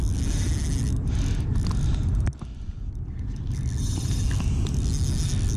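Spinning reel being wound in, retrieving a soft-plastic lure, over a steady low rumble. One sharp click comes about two seconds in.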